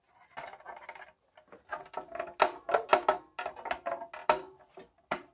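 Hard plastic knocks, clicks and rattles as a Dyson cordless stick vacuum is pushed onto the mounting bracket of a freestanding vacuum stand, a busy run of sharp knocks from about half a second in until near the end.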